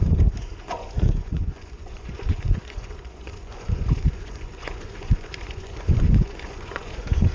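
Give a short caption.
Road bike rolling on a wet gravel road, heard from a handlebar-mounted camera.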